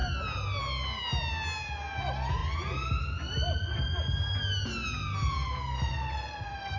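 Police siren on a slow wail, its pitch gliding down and up again, each sweep taking a little over two seconds.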